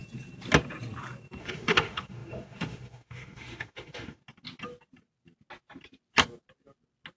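Clicks and knocks of a 2.5-inch laptop hard drive and its plastic drive caddy being handled in a mini PC's drive bay. The sharpest clicks come about half a second in and again near the end. A steady low hum fades out partway through.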